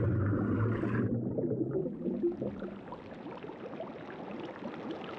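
Gas bubbles streaming up from a volcanic CO2 seep on the seafloor, heard underwater as a dense fizzing crackle. A low hum under it stops about a second in.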